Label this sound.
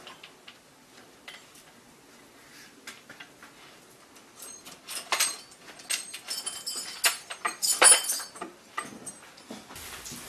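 door lock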